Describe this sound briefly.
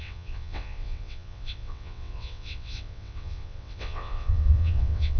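Tennis ball struck by rackets and bouncing during a rally: a series of sharp pops.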